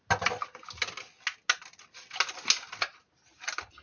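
Pieces of cut plastic bottle clicking and crackling as they are handled, a string of irregular separate clicks and rustles.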